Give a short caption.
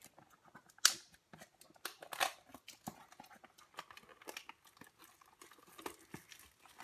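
Hands tearing open and unwrapping a sealed trading-card hobby box.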